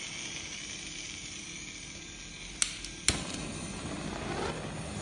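Handheld gas torch on a butane canister: gas hissing from the nozzle, then two sharp clicks about two and a half seconds in, after which the flame lights and burns with a steady rushing sound.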